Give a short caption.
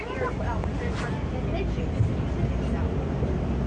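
Safari truck driving over a rough dirt track.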